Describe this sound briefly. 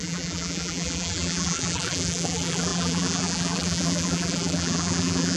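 A motor vehicle engine running steadily.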